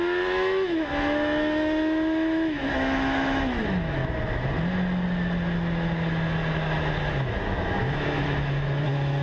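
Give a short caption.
Suzuki GSX-R 750's inline-four engine through a Mivv GP aftermarket exhaust, heard from on the bike.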